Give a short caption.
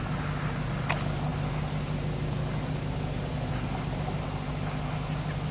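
A motor engine idling with a steady low hum.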